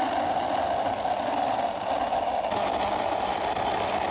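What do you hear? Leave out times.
A motor vehicle's engine running steadily, with a strong mid-pitched drone.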